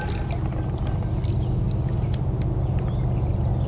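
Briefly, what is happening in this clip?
Kayak being paddled: a double-bladed paddle dipping and pulling through the water, with light splashes and drips against a steady low rumble.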